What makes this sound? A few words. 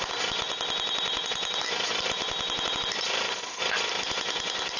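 power hammer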